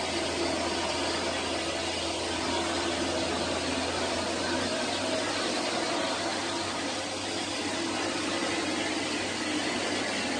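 Concrete mixer truck and concrete-plant machinery running: an even mechanical noise with a low hum underneath.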